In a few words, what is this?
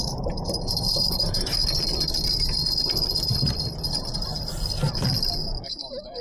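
insects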